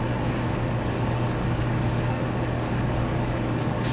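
Room tone: a steady low hum under faint hiss, with a faint click near three seconds in.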